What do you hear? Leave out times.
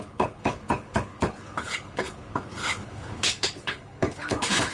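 Heavy steel cleaver chopping roast meat on a thick round wooden chopping block.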